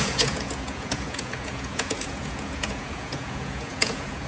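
Fingers handling the opened iPad 3's parts: a few separate light clicks and taps, with one louder knock just after the start.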